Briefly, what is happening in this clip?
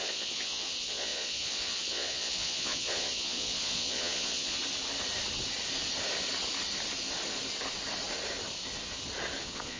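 Mountain bike rolling fast along a dirt and grass trail, heard through a handlebar-mounted action camera: a steady loud hiss of wind and tyre noise, with scattered clicks and knocks as the bike rattles over bumps.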